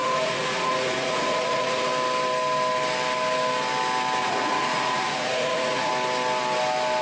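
CNC machine running: a steady mechanical whine of several tones that drift slightly in pitch, over a hiss.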